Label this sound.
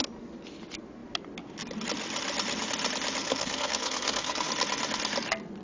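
sewing machine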